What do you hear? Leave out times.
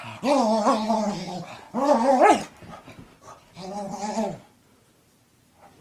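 A dog giving a string of long vocal calls that bend up and down in pitch, four in quick succession.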